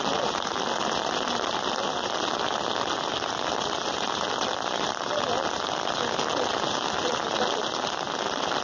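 Steady rain falling, many close drops ticking over an even hiss.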